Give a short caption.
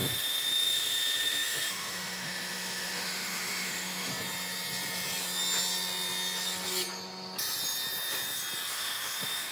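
A power tool running steadily against hardwood, cutting or abrading it, with three short breaks.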